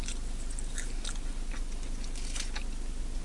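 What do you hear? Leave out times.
A person chewing a mouthful of food, with scattered soft mouth clicks, over a steady low hum.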